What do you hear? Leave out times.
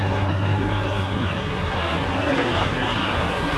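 Heavy diesel engines of Hydrema 922C articulated dump trucks and a Komatsu crawler excavator running steadily under load.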